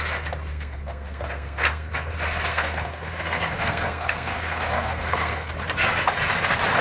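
Wheel loader's diesel engine running with a steady low hum as its bucket pushes into timber formwork and rebar, with repeated cracks and clatter of breaking boards and steel.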